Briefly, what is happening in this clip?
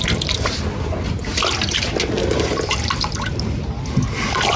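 Milk squirting and dripping into an aluminium pail as a ewe is milked by hand, in irregular spurts.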